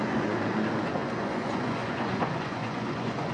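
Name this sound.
diesel locomotive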